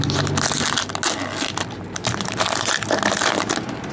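Foil wrappers of 2014-15 Fleer Showcase Hockey card packs crinkling, in two bouts of crackling, as a pack is handled and opened.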